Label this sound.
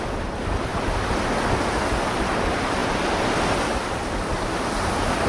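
ocean waves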